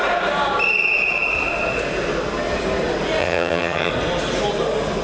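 Referee's whistle blown once, a steady high blast of about a second and a half starting about half a second in, signalling the start of the wrestling bout. Spectator chatter fills the large hall throughout.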